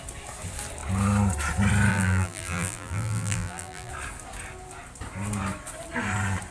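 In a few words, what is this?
dog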